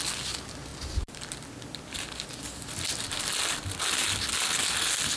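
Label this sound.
plastic wrap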